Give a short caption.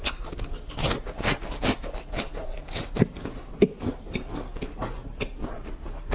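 Close-miked crunching and chewing of crisp chocolate sticks: many sharp, irregular crunches and crackles as they are bitten and chewed.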